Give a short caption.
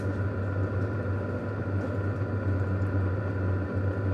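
XVentures portable diesel heater running steadily shortly after start-up, with its case closed and a muffler on the exhaust: a steady low drone from the blower and burner with a faint steady high whine over it and a few faint clicks.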